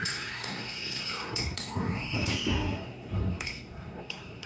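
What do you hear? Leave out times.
Metal spoons clicking and scraping against small glass bowls while thick homemade slime is stirred, with short irregular clinks throughout. A few faint sliding voice-like sounds come in between.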